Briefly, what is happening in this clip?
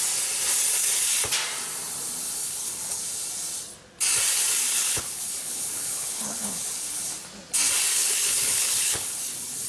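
A 105-amp Hypertherm plasma cutter on a CNC table cutting metal plate: the loud, steady hiss of the plasma arc.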